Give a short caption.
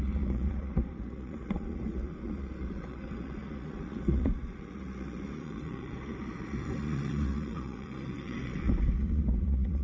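Road traffic on a city street: cars passing close by with a loud low rumble and crackle.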